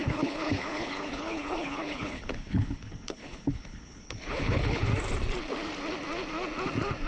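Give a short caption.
A small bass being reeled in, handled and released over the side of a bass boat: irregular splashes, reel noise and knocks on the boat.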